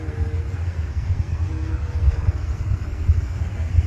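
Wind buffeting a phone microphone: a steady, uneven low rumble.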